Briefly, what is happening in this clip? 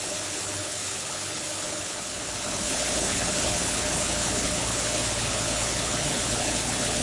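Automatic carpet-washing machine running.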